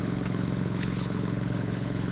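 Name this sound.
heavy equipment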